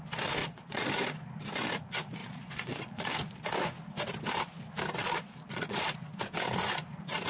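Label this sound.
scraping tool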